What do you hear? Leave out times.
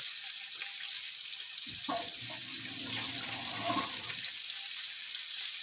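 Red snapper heads frying in hot oil in a wok: a steady sizzling hiss with scattered small crackles and pops.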